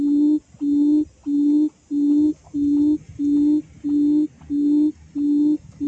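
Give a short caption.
Recorded quail call played through a speaker as a trapping lure.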